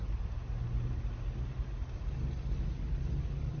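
Inside the cabin of a MK4 Volkswagen with the ALH 1.9 TDI four-cylinder turbodiesel: a steady low engine drone and road rumble as the car pulls in second gear at about 2,000 rpm. The 4-speed automatic is coded to its lower, economy shift points.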